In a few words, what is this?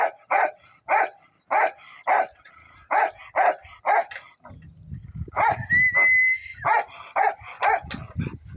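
dog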